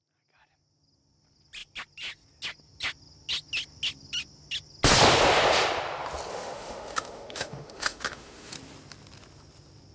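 A single rifle shot about four and a half seconds in, sudden and by far the loudest sound, its echo dying away over several seconds. Before it comes a quick run of short sharp sounds, about three a second, and a steady high insect drone runs underneath.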